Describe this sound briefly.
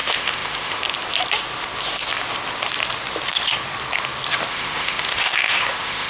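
Shih tzu puppy scuffling and mouthing on a microfiber sofa cushion: irregular light scratches and clicks.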